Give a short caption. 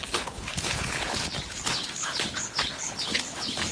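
Footsteps crunching on gravel.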